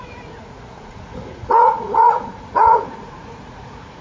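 A dog barking three times in quick succession, a little under half a second apart, about two seconds in.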